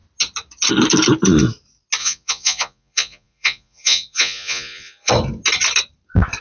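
Irregular clicks, scrapes and knocks of hand work at an old car engine's open thermostat housing, with a longer scraping rub about a second in and sharper knocks near the end.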